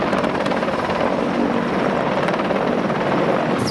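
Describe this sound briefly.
Mil Mi-26 heavy helicopter running: steady, loud rotor and twin-turboshaft noise, with a thin high whine in parts, changing abruptly several times between closer and more distant perspectives.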